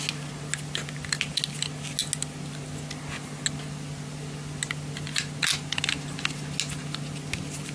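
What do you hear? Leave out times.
Scattered light clicks and taps from a Montblanc Bohème ballpoint pen's black resin and platinum-plated metal parts as they are handled and fitted together.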